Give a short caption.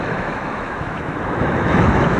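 Sea waves washing in.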